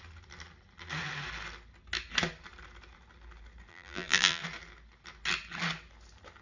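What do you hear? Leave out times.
Plastic spin-art spinner being spun by hand, noisy.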